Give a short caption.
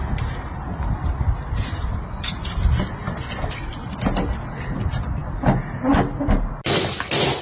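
A low rumble with a few faint clicks.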